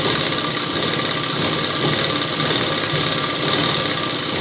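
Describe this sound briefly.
Sewing machine running steadily, stitching a long line through fabric.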